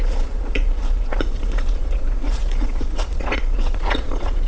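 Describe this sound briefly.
Close-miked eating sounds: biting into and chewing boneless sauced fried chicken and spicy stir-fried Buldak noodles, with many short, irregular crunches and wet mouth sounds over a steady low hum.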